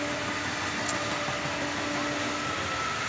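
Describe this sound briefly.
Electric local train (EMU) running past at speed, a steady rumble of wheels on rails.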